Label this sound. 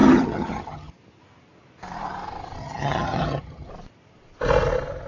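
tiger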